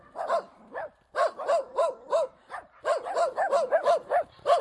Kruhelska, Przemyśl, Poland - (68) Dogs barking on the way to The Tatars Barrow and The Zniesienie Hill
Binaural recording of dogs barking on the way to The Tatar's Barrow and The Zniesienie Hill.
recorded with Soundman OKM + Sony D100
sound posted by Katarzyna Trzeciak